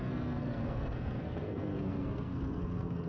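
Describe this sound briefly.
Yamaha snowmobile engine running under way over a steady rushing noise.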